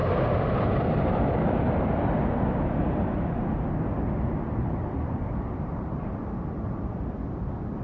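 A landing airplane's engine noise fading steadily as it moves away, the higher pitches dying out first until a low rumble is left.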